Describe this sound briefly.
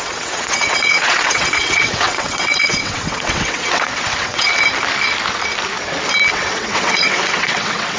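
Mountain bike jolting over a rough gravel trail.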